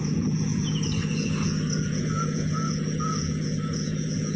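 Insects chirring in a steady, pulsing high buzz over the low, even drone of a distant John Deere 5050D tractor's diesel engine working a rotavator in a flooded field. A few faint short chirps come a couple of seconds in.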